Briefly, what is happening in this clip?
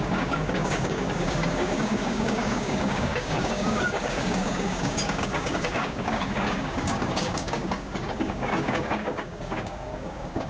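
Komatsu PC110 crawler excavator's diesel engine running steadily, with repeated clanks and clatter from its steel tracks and undercarriage as the machine moves.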